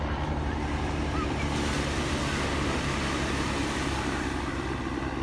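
Beach surf with a steady low rumble underneath; the hiss of the waves swells about one and a half seconds in.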